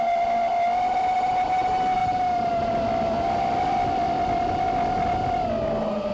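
Brushless motors and propellers of an Eachine Wizard X220 FPV racing quadcopter whining in flight. The pitch holds steady and high, then drops slightly about five and a half seconds in as the throttle eases.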